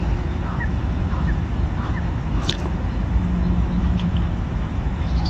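German shepherd digging in soil: faint scratching and crunching of earth, with a few short faint chirps and a single click about two and a half seconds in.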